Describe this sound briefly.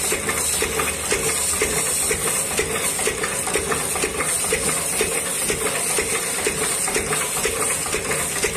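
Single-cylinder stationary diesel engine running steadily, belt-driving the water pump of a vehicle-wash system, with a steady high hiss over it.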